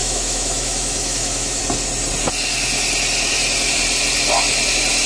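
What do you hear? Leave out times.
A 2004 Toyota Vios's four-cylinder engine idling steadily, just jump-started from a portable jump starter after its weak battery failed to crank it on its own.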